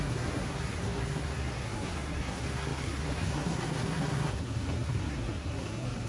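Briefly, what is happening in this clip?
Motorbikes and cars driving through flooded streets: engines running and water splashing and surging around the wheels, over a steady wash of traffic noise.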